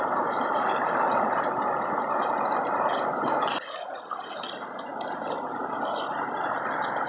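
Shallow river water sloshing and splashing around the legs of people wading beside a small boat. It drops quieter about halfway through.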